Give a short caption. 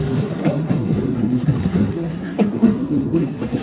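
Freight cars rolling down a rail yard hump by gravity, with steel wheels rumbling and clacking over switches and joints.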